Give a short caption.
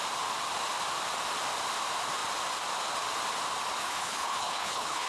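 Steady hiss of static from the analog FPV video link's receiver, an even noise with no engine tone in it.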